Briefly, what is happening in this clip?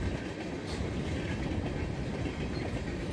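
Freight train cars rolling past at a grade crossing, their wheels clattering over the rail joints in a steady, loud rush of noise.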